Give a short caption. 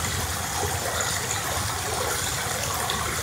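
Shallow creek water trickling and babbling over rocks, faint and steady.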